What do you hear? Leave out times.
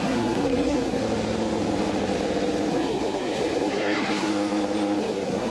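Race car engines running hard at high revs, the pitch rising and falling through gear changes and as the cars pass.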